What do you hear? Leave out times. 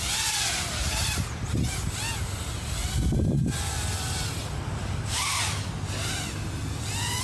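Quadcopter drone flying, its motor and propeller whine rising and falling in pitch as the throttle changes, over a low wind rumble on the microphone.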